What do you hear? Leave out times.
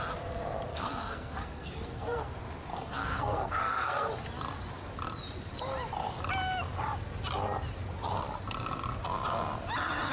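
A busy chorus of wild bird calls: harsh squawks overlapping with whistled chirps and short rising and falling notes, one after another without a break.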